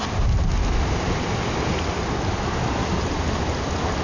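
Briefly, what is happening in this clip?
Wind buffeting the camera's microphone.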